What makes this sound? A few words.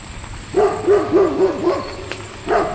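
dog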